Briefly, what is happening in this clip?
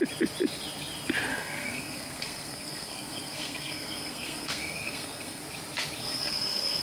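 Insects chirping in the forest.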